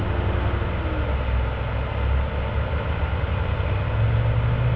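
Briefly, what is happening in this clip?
Diesel engine of a railway maintenance-of-way track machine running steadily at low revs.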